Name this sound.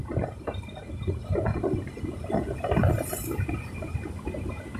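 wind noise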